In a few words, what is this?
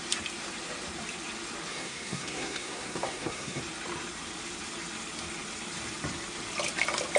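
pouring water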